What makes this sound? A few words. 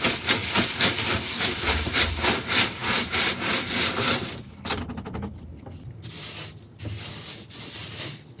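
vacuum cleaner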